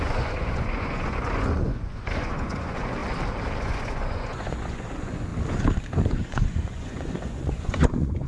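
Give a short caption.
Wind rushing over the microphone, mixed with the rumble of a mountain bike's knobby tyres rolling fast down a dirt trail.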